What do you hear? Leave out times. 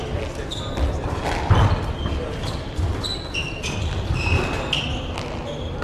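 A squash ball being struck by rackets and smacking off the walls of a reverberant court.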